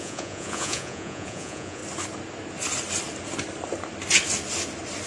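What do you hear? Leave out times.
A spatula stirring chopped apple, chicken and cheese salad dressed with cream and mayonnaise in a plastic bowl: irregular scraping strokes against the bowl.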